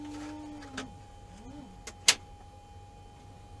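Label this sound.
floorboards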